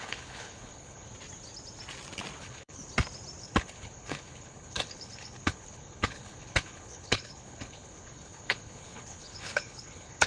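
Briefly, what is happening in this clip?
Sharp chopping strokes of a blade into wood.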